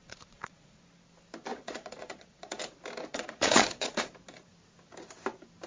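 Irregular clicking and tapping of hard plastic from handling a LeapFrog Phonics Writing Desk toy, with no voice from the toy. The clicks come thick from about a second in, loudest about three and a half seconds in, then a few scattered ones near the end.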